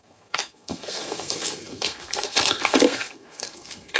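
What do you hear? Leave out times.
Paper padded mailer being handled, with irregular crinkling, rustling and tearing sounds.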